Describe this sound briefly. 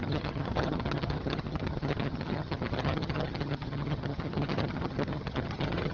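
Motorcycle riding at highway speed, about 85 km/h: loud, steady wind rush buffeting the camera's microphone over the bike's engine and road noise.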